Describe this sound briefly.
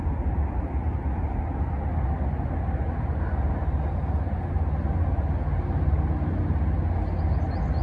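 Steady low drone of distant highway traffic, with faint bird chirps a couple of times.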